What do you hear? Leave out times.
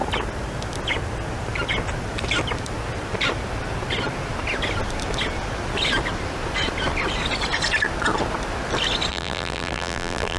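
Birds chirping: many short, high chirps, scattered and overlapping.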